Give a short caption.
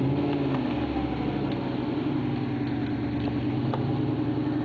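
BMW V8 engine in a Mercedes G-Class off-roader revving hard as the truck churns through deep mud.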